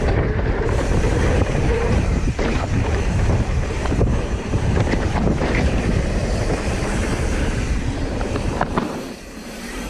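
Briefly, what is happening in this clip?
Wind rushing over the microphone of a mountain bike riding down a dirt bike-park trail, over a steady low rumble of the tyres and bike on the ground.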